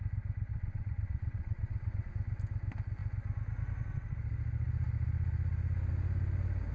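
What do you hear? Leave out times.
Motorcycle engine running on the move, heard from the rider's seat as a steady low, rapid exhaust pulse.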